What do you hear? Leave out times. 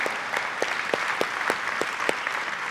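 Congregation applauding.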